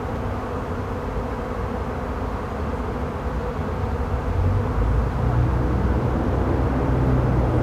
Prinzessinnengarten Moritzplatz, Prinzenstraße, Berlin - colony of bees
Prinzessinnengarten Berlin, suddenly a colony of bees appeared in the garden, gathering just above me in a tree.
(Sony PCM D50)